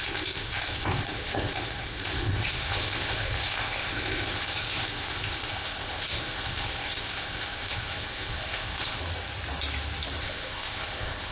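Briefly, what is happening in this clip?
Sliced garlic sizzling in hot coconut oil in a nonstick frying pan.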